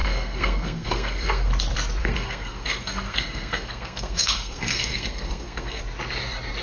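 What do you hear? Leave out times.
Close-up eating sounds: a spoon clinking and scraping in a glass bowl of sauce.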